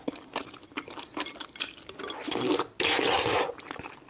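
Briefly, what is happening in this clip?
Close-miked mouth sounds of drinking bubble milk tea: sips through a straw, swallows and chewing of tapioca pearls.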